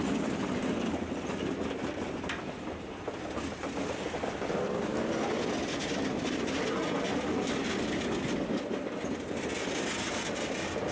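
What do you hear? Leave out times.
Loaded hopper wagons rolling slowly past at close range: wheels rumbling and clacking over the rail joints, running gear and bodies rattling.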